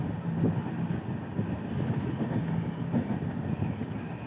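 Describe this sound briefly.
A train running along the track, heard from on board.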